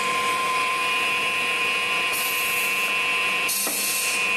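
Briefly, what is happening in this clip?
Automatic aluminium profile cutting machine running.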